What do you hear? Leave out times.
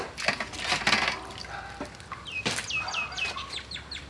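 Mud crabs being washed by hand in a metal bowl of water: splashing and dripping, with sharp knocks of shell against the bowl.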